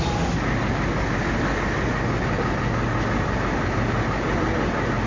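Steady road and engine noise of a moving vehicle, an even rushing with a low hum underneath.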